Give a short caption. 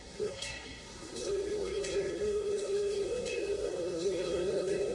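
Columbia River Belt Line #7 'Skookum', a 2-6-6-2T steam locomotive, blowing its chime whistle for a grade crossing in two long blasts, with the crossing-signal bell clanging steadily.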